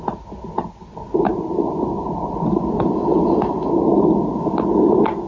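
Bluetooth Stemoscope chest piece heard through its phone app as it is placed on the upper back to listen to the lungs. A muffled rumbling rustle, cut off above the low and middle pitches, grows louder about a second in. Several sharp knocks come from handling the chest piece.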